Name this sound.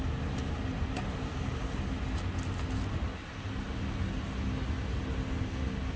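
vehicle engine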